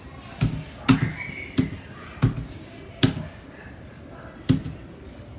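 Computer keyboard keys tapped one at a time, about seven sharp clicks at uneven intervals, as a title is typed slowly.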